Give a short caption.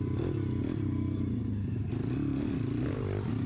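SSR pit bike's small single-cylinder four-stroke engine ridden hard, its pitch repeatedly rising and falling with throttle and gear changes, with chassis clatter over the bumps.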